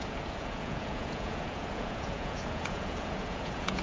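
Steady low rumbling room noise with a few faint clicks.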